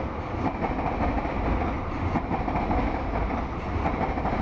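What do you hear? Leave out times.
Loaded crude-oil tank cars of a freight train rolling past close by: a continuous steady rumble of steel wheels on rail, with repeated clicks as the wheels cross rail joints.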